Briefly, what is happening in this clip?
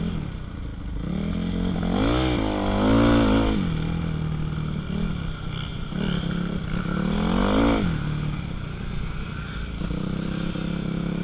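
2006 Kawasaki KX250F's single-cylinder four-stroke engine being ridden, revving up and down through repeated bursts of throttle.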